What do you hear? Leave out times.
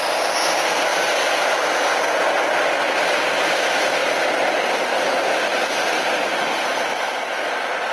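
Airbus A319-131 airliner's two IAE V2500 turbofan engines spooling up to takeoff thrust for the takeoff roll.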